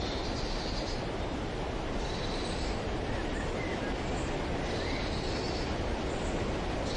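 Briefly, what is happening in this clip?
Forest ambience.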